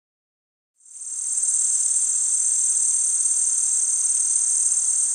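A chorus of crickets chirping: a steady, high, shrill trill that fades in after about a second of silence and fades out near the end.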